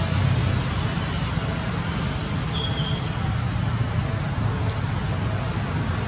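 Steady outdoor background of low rumble and hiss. About two and a half seconds in comes a brief series of high, thin chirps, each one lower than the last.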